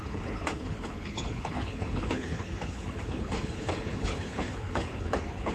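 Passenger railcar rolling along the track, heard from beside the coupler between two cars: a steady low rumble with irregular sharp clicks and clanks, about two or three a second, a clickety-clack from the wheels and running gear.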